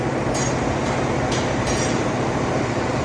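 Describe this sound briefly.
Automatic flap-wheel wood sanding machine running.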